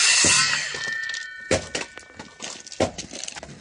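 Corded power saw cutting through old pallet wood. The cut ends under a second in and the saw's whine fades away, followed by two sharp wooden knocks.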